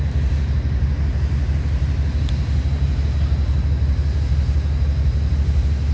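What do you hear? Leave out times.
A steady low machine rumble, unchanging throughout.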